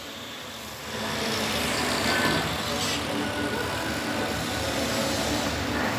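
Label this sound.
angle grinder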